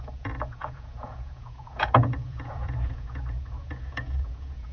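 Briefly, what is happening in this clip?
Wind buffeting the microphone aboard a sailboat under way.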